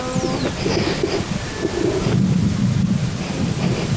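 Wind buffeting an outdoor microphone: a loud, uneven low rumble that grows stronger about two seconds in. A brief pitched hum-like sound sits just at the start.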